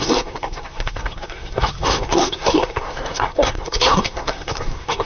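Close-miked slurping and chewing of instant noodles: wet mouth sounds in a run of short, irregular bursts, with a bite into a boiled egg near the end.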